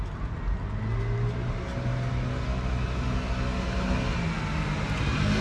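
Motor vehicle engine running close by: a steady low rumble that shifts in pitch and grows slightly louder toward the end.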